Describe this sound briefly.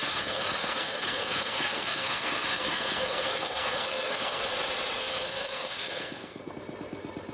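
Homemade sandblaster, a sand-filled plastic Coke bottle fed by a compressed-air hose, blasting sand at a motorcycle fork tube.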